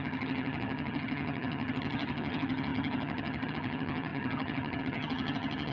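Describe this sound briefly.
Engine running steadily, driving a large belt-driven band saw as a log is fed through the blade. The hum does not change.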